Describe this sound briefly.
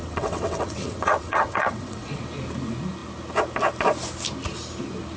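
Drawing strokes on paper.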